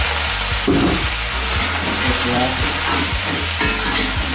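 Meatballs sizzling in hot oil in a wok, the frying hiss steady and loud, with a spatula scraping and knocking against the wok several times as they are stirred.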